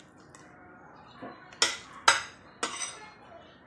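Metal spoon and fork clinking against ceramic bowls while eating: a soft clink, then three sharp clinks about half a second apart around the middle.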